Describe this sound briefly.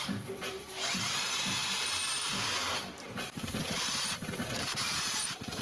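Hitachi cordless drill boring holes into a plywood cabinet panel, running in several bursts with short pauses between them.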